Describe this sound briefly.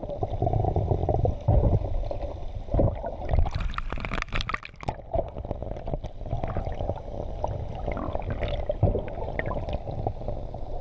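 Muffled underwater gurgling and bubbling picked up by a submerged camera, with several louder bursts of bubbles and knocks.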